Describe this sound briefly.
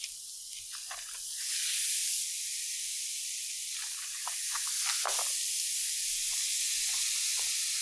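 Bath bomb fizzing in a glass bowl of water, giving a steady high hiss, with a few small splashes as a hand turns it over in the water.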